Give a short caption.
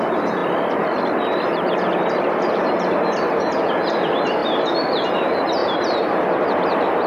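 Small birds chirping repeatedly over a steady wash of background noise.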